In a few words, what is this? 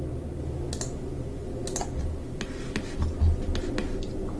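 computer mouse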